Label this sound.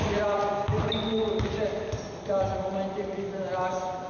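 basketball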